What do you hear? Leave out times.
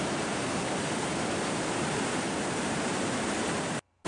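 Whitewater glacial river rushing over boulders in a narrow rock gorge: a steady, even roar.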